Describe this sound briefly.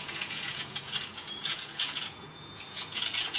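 Aluminium foil crinkling and crackling on and off as it is pressed down and crimped by hand around the tops of kulfi moulds.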